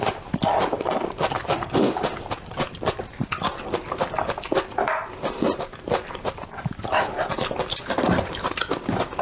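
Close-miked wet mouth sounds of eating braised sheep's head by hand: lip-smacking, sucking and slurping meat off the skull, with many quick clicks.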